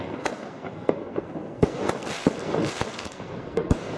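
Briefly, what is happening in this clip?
Original Fireworks Zena Event 3 firework cake firing a rapid, continuous series of shots as its tubes launch comets that burst overhead.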